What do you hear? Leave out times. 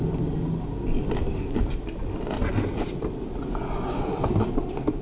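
Close-up chewing and mouth sounds of eating rice by hand, with fingertips scraping rice grains off a metal baking tray in short clicks and scrapes, over a steady low rumble.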